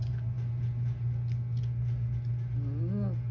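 A steady low hum, with faint small clicks and, about two and a half seconds in, one short hummed voice sound that rises and falls in pitch.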